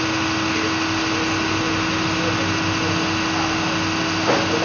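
Steady mechanical drone of a running machine or engine, with a constant hum and a brief knock about four and a half seconds in.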